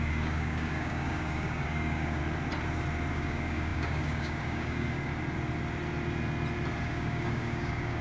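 Kobelco SK200 hydraulic excavator running steadily as it travels slowly on its tracks, a continuous low diesel drone with a few faint clicks over it.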